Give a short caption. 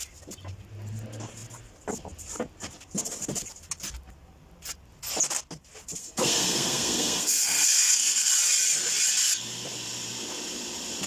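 Knocks and clatter of a plywood sheet being handled at a table saw.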